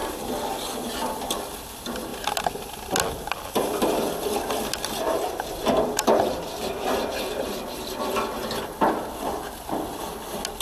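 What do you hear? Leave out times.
Scattered clicks and clacks of a utensil against metal grill grates and a plate as grilled chicken pieces are lifted off the grill and plated, over a faint hiss.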